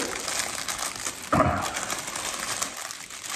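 Thin clear plastic bag around a small tripod crinkling as it is handled in the hands, an uneven crackle with a louder rustle about one and a half seconds in.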